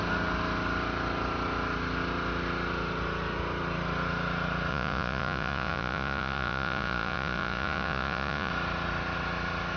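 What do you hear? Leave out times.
Small petrol engines of a mobile detailing rig, a portable generator and a pressure-washer engine, running steadily.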